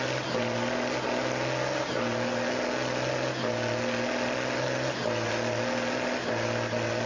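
M35A2 army truck's LDT-465 multifuel diesel engine running hard under load as the six-wheeler climbs out of a muddy hole, pouring black smoke. A steady low engine note whose drone breaks off and returns every second or so.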